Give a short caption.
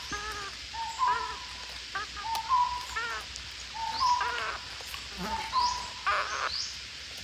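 A flock of green parakeets calling.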